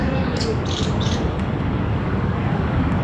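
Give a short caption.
Small birds chirping outdoors: faint twittering.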